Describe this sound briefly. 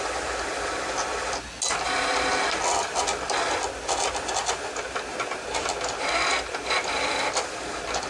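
Cricut cutting machine cutting iron-on vinyl: its motors drive the blade carriage and mat in short runs.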